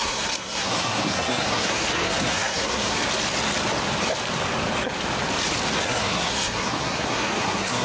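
Steady rush of wind on the microphone and sea water churning and splashing alongside a sportfishing boat's hull, with a couple of short knocks near the middle.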